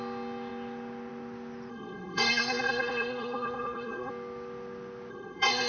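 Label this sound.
church bell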